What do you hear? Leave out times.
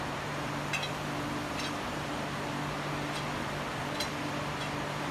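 Steady industrial din of steel-plant machinery: a constant low hum and a higher hum that comes and goes, under an even rush of noise.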